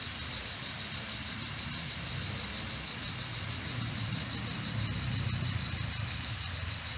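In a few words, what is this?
cicada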